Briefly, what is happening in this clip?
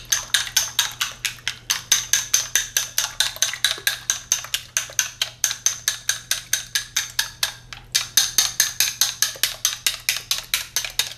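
Eggs being beaten with chopsticks in a glass bowl.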